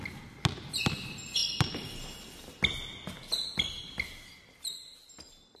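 A ball bouncing on a gym floor about twice a second, with sneakers squeaking, echoing in a large open gym. The sounds fade away near the end.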